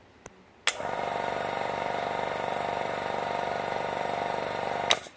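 Airbrush compressor's rocker switch clicking twice without the motor starting, then with a sharp click the compressor motor comes on about half a second in and runs steadily for about four seconds before cutting off with a click near the end. The switch is faulty.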